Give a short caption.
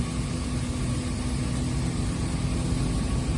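Bus engine running and road rumble heard from inside the moving bus, the engine note shifting as it changes speed.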